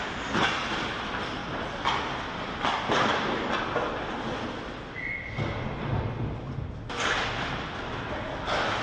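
Ice hockey play: steady rink noise with several sharp scrapes and knocks from skates cutting into the ice and sticks and puck striking near the net, and a brief high tone about halfway through.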